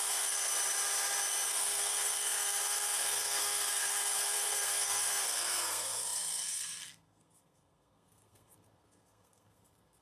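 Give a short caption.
Electric drill spinning a power-steering motor armature with a steady whine while its commutator is smoothed with emery paper.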